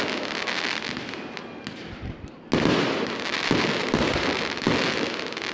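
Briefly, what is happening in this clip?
Fireworks display.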